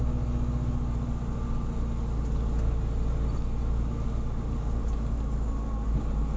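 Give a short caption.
Camper van's engine droning steadily with road noise, heard from inside the cab while driving.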